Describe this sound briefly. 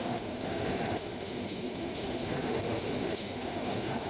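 SRT Class GEA diesel-electric locomotive sounding its horn on departure: one long blast.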